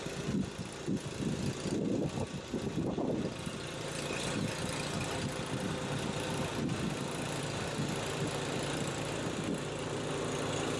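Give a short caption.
Walk-behind gas snowblower engine running steadily while it throws snow.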